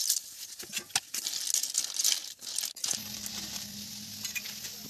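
River snails tipped into hot oil in an aluminium karahi: a loud sizzle as they hit, then crackling and clicking as they fry in the spitting oil. About three seconds in it settles into a steady frying hiss with a low hum beneath it.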